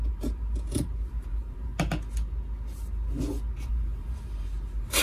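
Craft materials handled on a tabletop: a few light clicks and taps, then a louder brief rustling noise near the end, the loudest sound here.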